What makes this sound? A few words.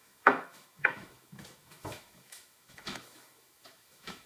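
glass on table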